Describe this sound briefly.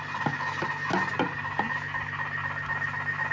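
Thermomix TM6 sautéing at 120 °C on reverse speed 1 with the lid on: a steady low motor hum.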